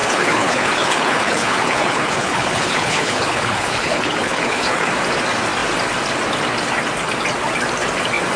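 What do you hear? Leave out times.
Heavy rain falling steadily, a dense even hiss with occasional sharper ticks of single drops striking.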